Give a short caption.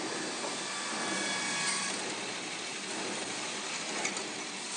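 Machine tool cutting stainless steel furniture-handle parts under flood coolant.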